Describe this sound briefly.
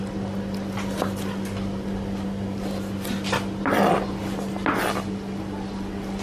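Kitchen knife slicing raw jackfruit bulbs into thin strips on a wooden chopping board. The blade knocks sharply on the board at irregular intervals.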